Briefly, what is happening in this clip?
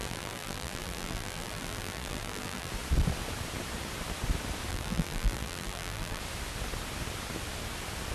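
Steady static hiss, like white noise.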